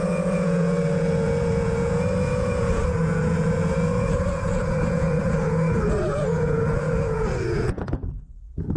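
Electric motors and propellers of a 5-inch FPV quadcopter running with a steady whine, the pitch wavering and sagging about six to seven seconds in. The sound cuts out abruptly about eight seconds in, then comes back in a few short, ragged spurts.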